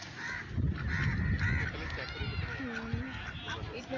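Ducks calling in a run of short, arched calls, with lower drawn-out calls near the end.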